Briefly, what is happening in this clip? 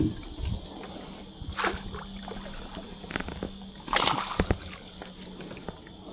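Water sloshing and splashing beside a kayak as a hooked bream is played at the surface and scooped into a landing net, with a few louder splashes.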